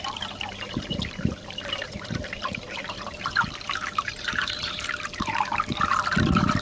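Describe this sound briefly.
Water splashing and gurgling at the nozzle of a 2 kW hair dryer running submerged in a plastic tub, its fan pumping water up and out through the nozzle, over a faint steady hum.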